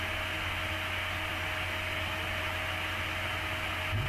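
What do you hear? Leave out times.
Steady electrical hum and hiss of a recording's noise floor.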